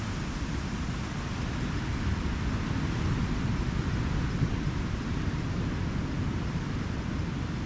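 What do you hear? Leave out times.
Ocean surf breaking and washing up the beach as a steady, unbroken noise, with a low wind rumble on the microphone underneath.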